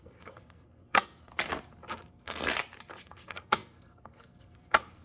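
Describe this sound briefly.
A deck of cards being shuffled by hand: several short bursts of cards sliding and flicking against each other, with brief pauses between them.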